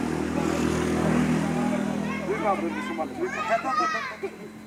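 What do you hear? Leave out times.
Boys' voices calling and shouting during a kabaddi game.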